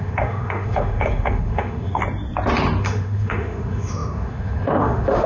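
Coconut oil being poured from a bottle into a pan, heard as faint ticks and soft knocks of the bottle and pan being handled, with a louder knock about five seconds in.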